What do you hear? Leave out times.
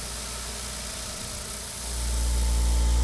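Steady hiss of a mist-coolant spray nozzle blowing on the drill bit while a CNC milling machine peck-drills a metal plate.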